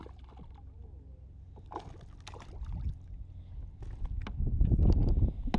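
A hooked bass splashing at the surface beside a kayak as it is landed, with scattered clicks and knocks against the hull. From about four and a half seconds in, loud low rumbling noise on the microphone.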